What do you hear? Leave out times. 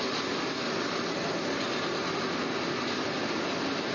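Tape plant production line running: a steady, loud machinery drone from its rollers and drives, unchanging, with no separate knocks or starts.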